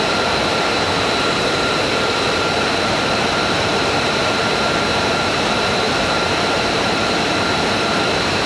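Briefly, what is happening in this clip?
F-35A Lightning II's F135 turbofan engine running at idle during taxi: a steady jet rush with an even, high whine.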